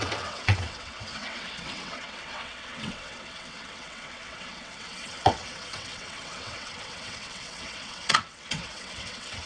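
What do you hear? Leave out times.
Cooked butternut squash sizzling in a frying pan, a steady hiss, with scattered clicks, scrapes and knocks of a spatula against the pan and a small blender cup as the squash is scooped in.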